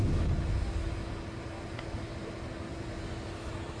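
Steady outdoor background noise picked up by a live field microphone: a low rumble and hiss with a faint steady hum, louder for the first second and then even.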